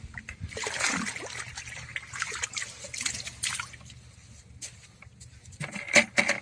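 Water pouring out of a plastic canister and splashing into shallow water as small fish are released, with a few sharp splashes about five and a half seconds in, the loudest of them.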